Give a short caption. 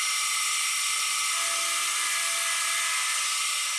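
Deckel FP1 milling machine running steadily with a high whine while its spindle turns an end mill that mills a small workpiece held in the dividing head's chuck. A faint lower tone comes and goes several times.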